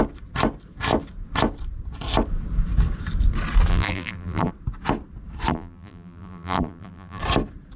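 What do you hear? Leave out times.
Long kitchen knife slicing a red onion directly on a wooden table top, each cut ending in a sharp knock of the blade on the wood.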